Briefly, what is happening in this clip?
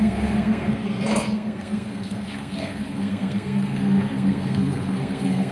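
Tap water spraying down onto hands and splashing into a steel bowl as goat trotters are rinsed.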